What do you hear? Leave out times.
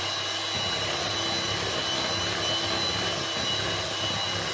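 Electric hand mixer running steadily, its beaters whirring through thick cake batter in a plastic bowl.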